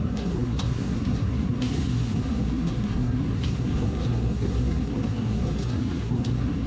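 A steady low mechanical rumble, like an idling engine or a running fan, with a few short sharp clicks of metal tongs against the steel grill grate.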